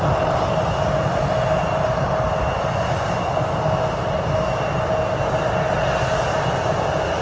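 Embraer E-Jet's CF34 turbofan engines running at low taxi power: a steady rushing noise with a held whine over it.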